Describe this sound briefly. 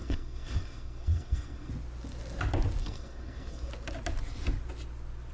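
Cotton t-shirt being turned over and smoothed by hand on a plastic rotary cutting mat: soft handling noises with scattered light knocks and taps.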